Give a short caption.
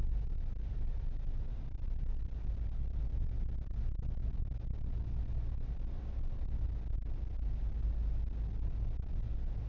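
Loud, steady low rumble of a city bus on the move, heard from on board.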